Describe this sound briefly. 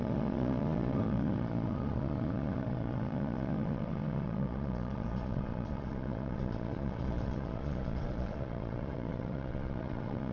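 Mercedes-Benz O 530 G Citaro articulated bus engine running steadily at low revs.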